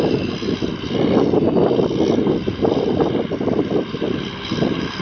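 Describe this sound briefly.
Farm tractor's diesel engine running under load as the tractor drives through a wet, harvested rice field.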